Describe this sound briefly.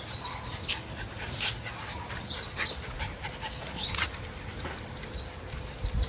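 Miniature Schnauzer puppies playing on a paved yard.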